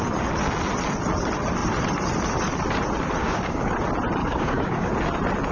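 Steady wind buffeting the microphone on a moving Bajaj Pulsar NS motorcycle, with the bike's running and road noise blended underneath.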